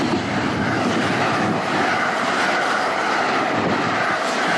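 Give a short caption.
A long container freight train hauled by an electric locomotive running through the station: a steady rumble of wheels on rail with the rapid clickety-clack of the wagons over the rail joints.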